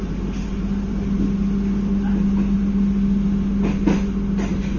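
Passenger train running: a steady drone with a constant low hum, and a few light clicks about three and a half to four and a half seconds in.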